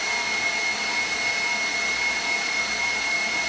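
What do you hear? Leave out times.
KitchenAid stand mixer motor running at high speed, driving a pasta press attachment that is extruding dough. It gives a steady whine with a strong high tone.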